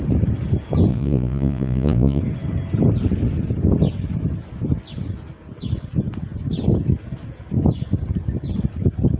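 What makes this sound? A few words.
footsteps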